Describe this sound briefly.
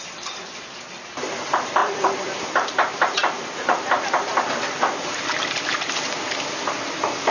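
Thick flour paste bubbling and popping in a pan.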